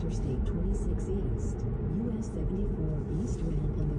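Steady low road and tyre rumble inside the cabin of a Tesla electric car cruising at about 35 mph, with a few faint brief high ticks.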